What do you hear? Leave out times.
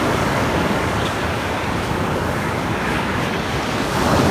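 Ocean surf breaking and washing up a sandy beach.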